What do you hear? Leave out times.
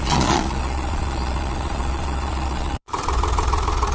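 Preet 3549 tractor's diesel engine running steadily while its hydraulic tipping trolley body comes down.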